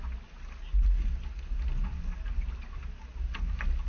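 Wind buffeting the microphone as a low, gusting rumble, strongest about a second in, with a few light taps near the end.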